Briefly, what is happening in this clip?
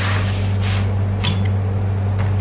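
Small scrapes and scattered clicks as a tablet's touchscreen glass is pried away from its frame with a thin tool, over a steady low electrical hum.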